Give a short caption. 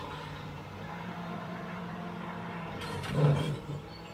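Caterpillar D7G crawler bulldozer's six-cylinder diesel engine running under load as it pushes dirt with its lowered blade.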